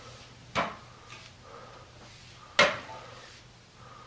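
Two sharp knocks, about two seconds apart, over a faint steady hum.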